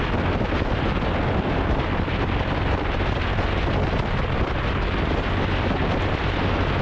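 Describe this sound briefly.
Bajaj Dominar 400's single-cylinder engine running steadily at cruising speed, under heavy wind noise on the microphone.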